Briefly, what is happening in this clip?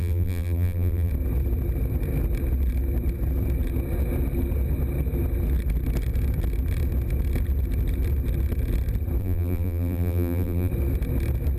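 Steady, loud wind rumble buffeting the microphone of a camera riding on a moving road bike.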